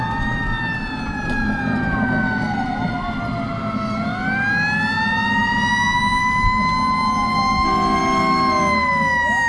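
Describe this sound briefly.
Several fire engine sirens sounding together.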